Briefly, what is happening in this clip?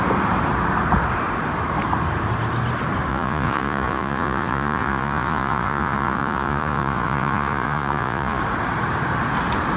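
Road traffic: a steady hiss of passing cars that swells and fades several times.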